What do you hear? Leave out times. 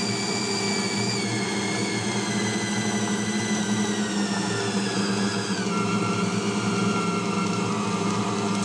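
Tabletop bowl cutter running, its motor and knives chopping pork sausage meat into a smooth emulsion, with a steady hum and a high whine.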